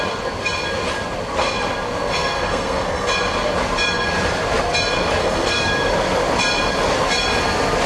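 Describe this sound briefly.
Shay geared steam locomotive 'Dixiana' No. 1 running, its exhaust beating in a steady rhythm of chuffs over a constant hiss of steam.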